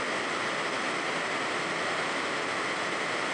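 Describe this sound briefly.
Blowtorch flame hissing steadily, held on a jawbreaker to melt it.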